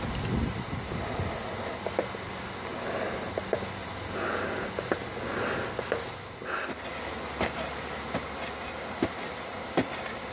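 Insects trilling steadily in a high, lightly pulsing tone, with scattered sharp clicks and knocks every second or two.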